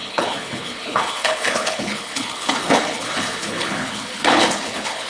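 Irregular clatters and knocks of puppies playing with toys, the loudest nearly four and a half seconds in.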